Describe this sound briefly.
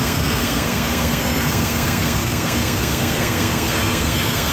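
Steady rushing hum of running industrial machinery.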